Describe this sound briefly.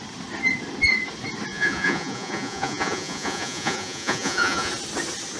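Small tank steam locomotive moving slowly past, hissing steam.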